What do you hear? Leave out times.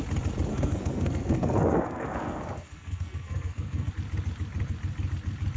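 Boat's outboard motor running steadily underway.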